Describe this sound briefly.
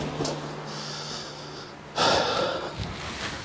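Scattered knocks and scrapes from thermostat wire and conduit being worked while a snag in the wire run is cleared, over a steady low hum.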